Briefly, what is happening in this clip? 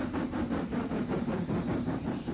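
A train running past.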